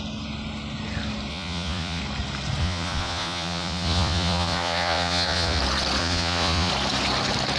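Jeep Wrangler's engine running as it drives past slowly on a wet, muddy dirt trail. From about three and a half seconds in, a louder hiss of tyres working through the mud joins it.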